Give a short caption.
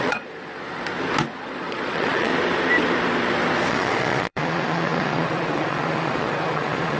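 Microwave oven hum with a few sharp clicks.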